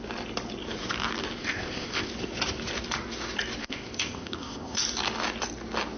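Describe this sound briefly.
Close-miked chewing of a burrito bowl eaten with Doritos tortilla chips: irregular crunches and wet mouth clicks, with a few louder crunches scattered through.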